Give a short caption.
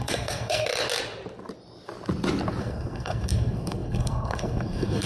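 Handheld packing-tape dispenser being worked on a cardboard box: a series of sharp clicks and taps, with a few brief rasps as tape is pulled off the roll.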